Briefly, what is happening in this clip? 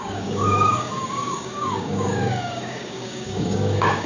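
Labrador puppy whining in short, high cries that bend up and down, begging to be fed.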